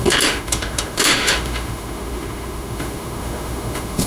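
A few short clicks and scrapes of a drawing pencil being handled in the first second and a half, then faint room tone.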